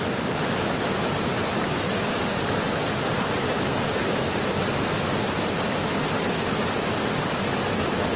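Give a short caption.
Waterfall whitewater rushing and splashing over rocks: a loud, steady rush of water that does not let up.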